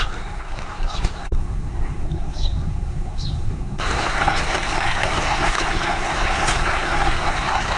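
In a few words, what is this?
stream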